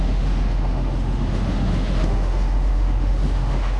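Fishing boat's engine running with a steady drone, mixed with wind and sea noise.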